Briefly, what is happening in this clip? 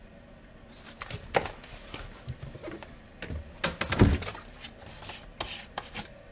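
Handling sounds of a plastic toilet seat and lid: scattered clicks, knocks and rubbing.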